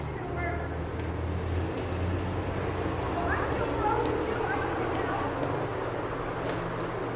Fairhaven, Bellingham, WA, USA - Kids Playing Tag in Fairhaven Green
Kids playing tag in Fairhaven 'green'.
January 2016